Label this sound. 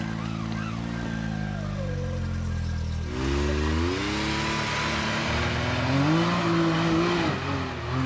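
UTV engine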